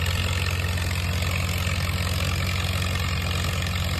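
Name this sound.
tractor engine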